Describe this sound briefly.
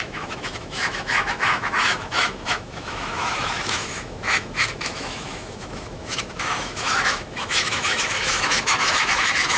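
Tip of a squeeze bottle of liquid glue rubbing and scraping across paper in quick repeated strokes as glue is laid down.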